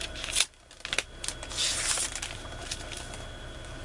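Hands handling paper and a notebook on a craft table: a few light clicks and taps, then a short paper rustle about one and a half seconds in.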